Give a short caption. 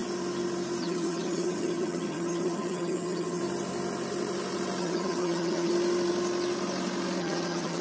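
Tractor engine running steadily while ploughing the flooded paddy field, a plain unbroken hum.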